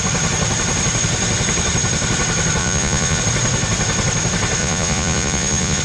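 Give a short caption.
Boeing CH-47 Chinook tandem-rotor helicopter running on the ground with its rotors turning: a fast, steady beat of the rotor blades with a steady high whine over it.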